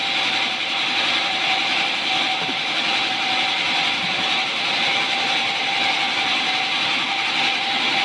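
Large vertical band sawmill running steadily, a constant whine over a loud hiss as its blade works through timber.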